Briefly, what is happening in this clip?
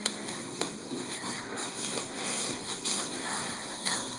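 Dry fallen leaves rustling and crunching underfoot as people move through leaf-covered woods, an uneven crackle with no clear rhythm.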